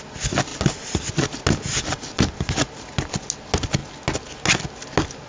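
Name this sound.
slime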